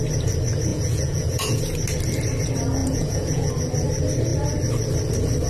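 Two light clicks of a serving spoon against a plate about one and a half seconds in, with a sharper clink right at the end, over a faint, evenly pulsing high-pitched trill and a low hum.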